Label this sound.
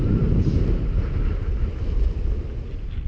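wind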